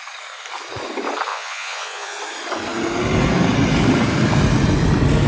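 Wind buffeting the microphone: a loud, uneven low rumble that starts about two and a half seconds in, over a faint hiss.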